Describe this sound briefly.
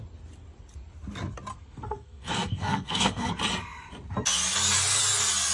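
Hand tools scraping in short strokes along hardwood beams as they are marked out with a pencil and a wooden marking gauge.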